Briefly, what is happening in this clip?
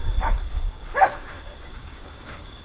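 A dog giving a few short barks.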